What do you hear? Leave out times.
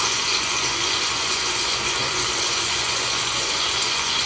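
Water running steadily from a tap into a sink: an even, unbroken hiss of splashing water with little low rumble.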